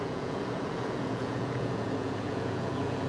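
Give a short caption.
A steady machine hum with a low pitched drone that wavers slightly in pitch, and a few faint clicks.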